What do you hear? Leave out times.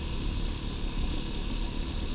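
Steady rumble of wind buffeting the camera microphone and tyres rolling over a stony dirt track, from a moving mountain bike.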